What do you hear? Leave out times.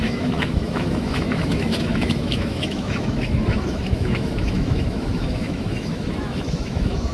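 Indistinct voices of people talking in the background over a steady low rumble, with scattered short clicks throughout.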